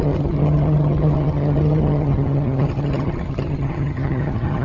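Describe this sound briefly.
A car's engine and tyre noise heard from inside the cabin while driving at moderate speed.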